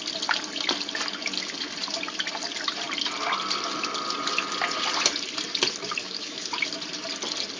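Water splashing and churning in a sump pump crock as the front sump pump runs and pumps the water level down. A faint steady high tone sounds for about two seconds near the middle.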